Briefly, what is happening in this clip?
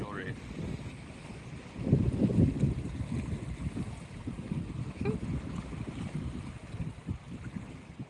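Wind buffeting a phone microphone on an exposed seashore.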